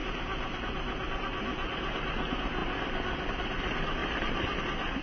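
Traxxas TRX-4 RC crawler's electric motor and small drivetrain gears whirring steadily as it climbs a steep bank under load, cutting off suddenly about five seconds in.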